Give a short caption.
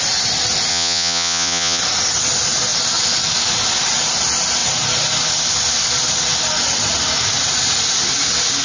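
Compressed-air paint spray gun with a gravity-feed cup, hissing steadily as it sprays paint onto a car body.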